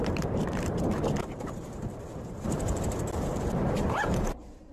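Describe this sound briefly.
Zipper of a fabric pencil pouch being pulled, with rustling and clicking as the pouch and its contents are handled.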